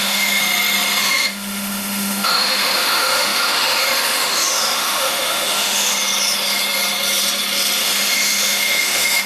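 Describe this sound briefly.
A bandsaw running and cutting a wooden block to size.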